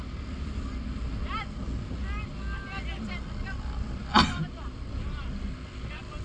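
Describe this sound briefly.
Steady low rumble of wind and road noise while riding along at speed, with scattered shouts and calls from the riders.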